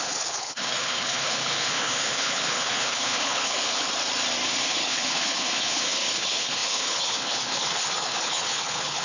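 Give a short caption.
Small engine of a walk-behind rice reaper running steadily under load as the machine cuts standing rice.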